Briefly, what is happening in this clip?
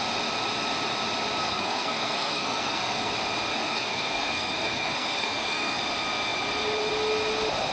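F-35A Lightning II running on the ground: a steady high-pitched jet whine of several layered tones over a rushing hiss.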